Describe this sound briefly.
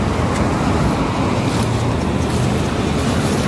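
Steady road traffic noise from cars passing on the street.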